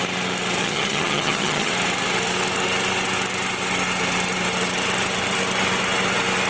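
Riding lawn mower's engine running steadily as the mower drives across the lawn.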